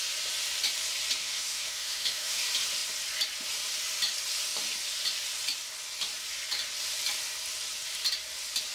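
Marinated chicken pieces and ginger sizzling in hot oil in a pan while a spatula stirs and turns them: a steady hiss broken by frequent short pops and clicks.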